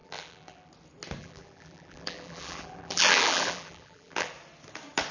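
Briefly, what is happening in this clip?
Clear packing tape (scotch tape) being pulled off its roll in several rips and stuck down across a cardboard box, with hands rubbing and pressing on the cardboard.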